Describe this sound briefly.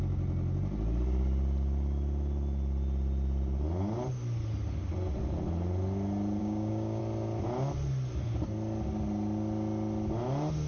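Nissan SR20DET turbocharged four-cylinder engine idling steadily.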